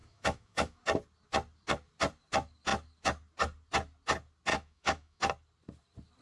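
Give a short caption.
A hammer driving long nails through a log rail into a wooden post.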